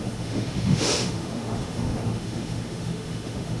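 Steady rain with a low rumble of thunder, a storm ambience running under the reading, with a short hiss about a second in.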